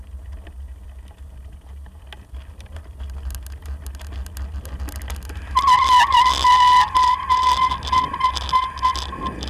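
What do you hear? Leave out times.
Wind rumbling on the microphone of a moving bicycle, with rattling and crunching clicks from the tyres and frame on a rough gravel track.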